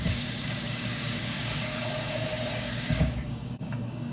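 Kitchen tap running in a steady hiss for about three seconds, drawing more water to top up the soup, then shut off with a light knock.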